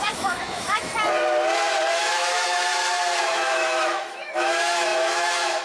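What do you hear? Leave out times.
Rolling noise of a narrow-gauge train running.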